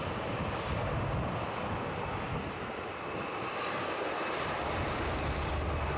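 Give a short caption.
Jet airliner engines running close by.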